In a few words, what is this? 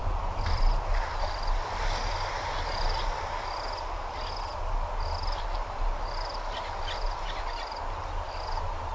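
insect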